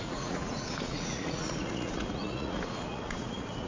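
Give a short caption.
A hiker's footsteps on a bush walking track, with scattered short bird calls and a few sharp clicks.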